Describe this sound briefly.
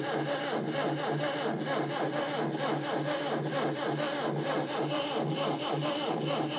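Starter motor cranking a Reliant Regal 600cc four-cylinder engine on a test bench, first in about ten short bursts.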